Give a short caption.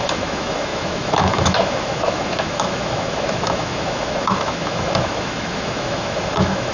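Precision screwdriver and tiny screws clicking and ticking against a laptop's screen frame as the screws are driven back in: irregular light clicks.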